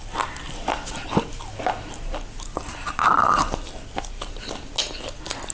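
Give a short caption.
Close-miked crunching and chewing of a white slate bar: repeated crisp bites and grinding chews.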